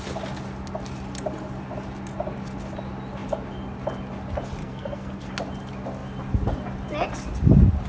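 Steady hum of a vending machine, with a run of light clicks about two a second as coins go into the slot and keypad buttons are pressed. A few low thumps come near the end, the loudest about seven and a half seconds in.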